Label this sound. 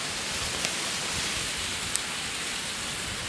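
ambient noise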